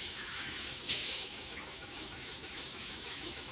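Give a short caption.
Handheld shower spraying water onto a wet dog's coat in a bathtub, a steady hiss with scattered splashes.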